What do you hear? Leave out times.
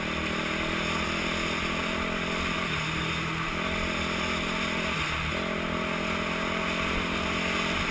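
Dirt bike engine pulling along a gravel trail.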